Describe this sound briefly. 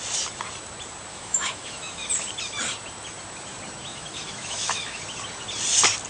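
A coyote licking its lips and smacking its mouth after a food treat, with a few short breathy sounds.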